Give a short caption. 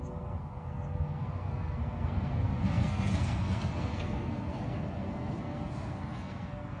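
A semi-trailer truck passing on a nearby road.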